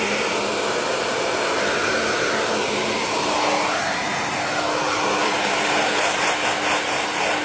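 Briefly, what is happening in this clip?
Hair dryer running steadily, blowing on a chow chow's rain-wet coat to dry it.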